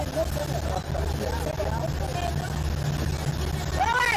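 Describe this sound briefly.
A motorboat engine running steadily under a babble of many voices shouting and calling.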